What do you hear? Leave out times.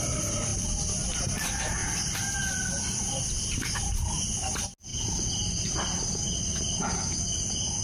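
Steady high-pitched insect chorus, with scattered light knocks and taps.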